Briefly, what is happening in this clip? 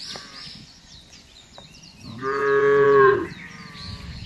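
Cattle mooing several times.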